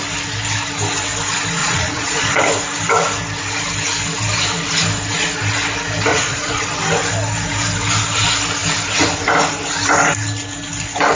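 Wheat noodles with egg and vegetables sizzling in a nonstick pan over high flame while being stirred and tossed with a wooden spatula, which scrapes against the pan now and then. A steady low hum runs beneath.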